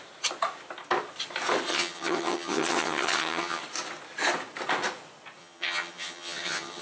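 A hard plastic air intake box being handled and pulled apart: irregular clicks, knocks and scraping of plastic parts.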